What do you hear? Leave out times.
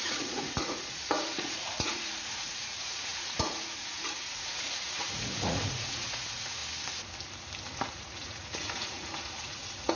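Ground pork frying in oil in a metal wok, a steady sizzle, while a slotted metal spatula scrapes and clicks against the pan, breaking up and stirring the meat.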